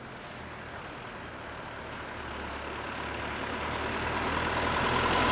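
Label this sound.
vehicle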